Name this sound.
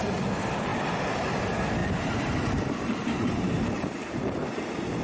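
freight train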